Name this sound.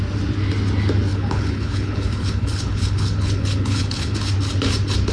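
shaving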